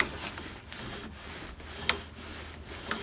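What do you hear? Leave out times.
A part being forced by hand into a tight bore in a wooden space derby rocket body: faint rubbing of wood on wood with a few small clicks and creaks as it works in under pressure.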